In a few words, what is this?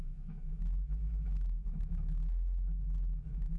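jeep engine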